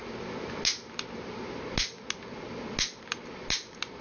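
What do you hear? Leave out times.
Piezo grill ignitor being pressed over and over, each press a sharp snap as its spark discharges into a multimeter test lead.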